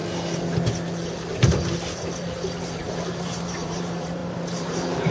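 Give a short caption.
A boat's motor running with a steady, even hum, with a few light knocks over it.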